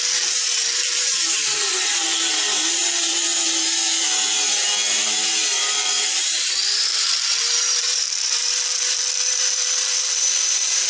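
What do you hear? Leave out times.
Angle grinder with a homemade cut-down cutting disc, whining at full speed.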